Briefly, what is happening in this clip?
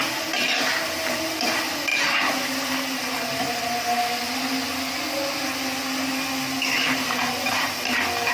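A metal spatula scrapes and knocks irregularly against a wok as diced potatoes are stirred while they fry in hot oil, with the oil sizzling underneath.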